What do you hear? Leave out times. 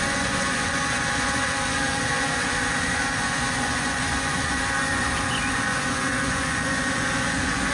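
Rox X9 mini drone hovering, its propellers giving a steady whirring hum.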